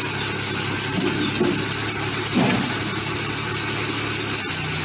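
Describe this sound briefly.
Caterpillar 301.8 mini excavator's small diesel engine running steadily.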